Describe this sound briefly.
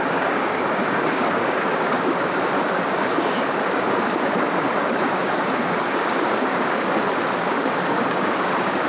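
Water pouring and splattering in many thin streams from a moss-covered tufa overhang: a steady rushing and splashing.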